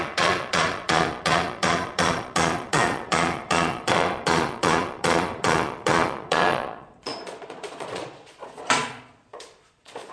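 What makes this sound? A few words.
hammer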